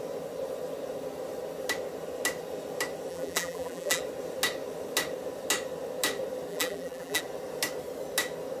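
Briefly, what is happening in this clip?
Hand hammer striking red-hot steel on a small steel anvil, forging a spatula blade.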